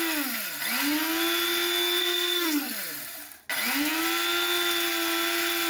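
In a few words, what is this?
spice grinder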